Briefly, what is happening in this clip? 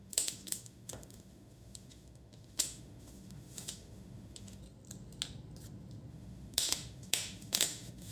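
Plastic display bezel of an Asus ZenBook UX425 laptop being pried off the lid with a plastic pry tool: irregular sharp clicks and cracks as the bezel comes away.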